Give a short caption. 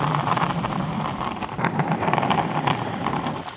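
Skateboard wheels rolling over rough pavement and gravel path, a continuous rolling noise that swells and eases as the board moves.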